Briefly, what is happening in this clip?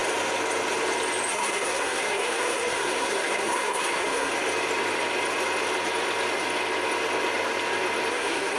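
Drill press running steadily, its bit cutting into the brass parts of a Hart-Parr tractor carburettor's throttle bore.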